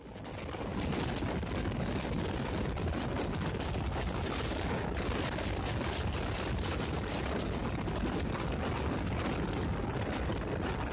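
Loud, steady wind buffeting the microphone over the rumble of a moving express train, taken at an open carriage window. It fades in about half a second in.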